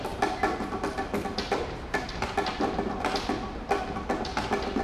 Guimarães, square at Rua Paio Galvão - seat drumming
a few guys drumming on a metal boxes/seats/benches, located randomly on the yard of an art school or gallery.